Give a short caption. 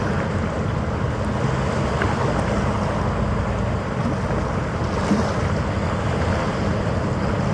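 Steady wind noise on the microphone over open harbour ambience, with a low, even rumble and no distinct events.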